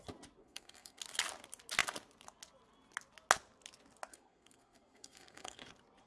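A trading-card pack wrapper crinkling and cards being handled, a run of sharp crackles and rustles. They are loudest about one and a half to two seconds in, with a single sharp snap about halfway through.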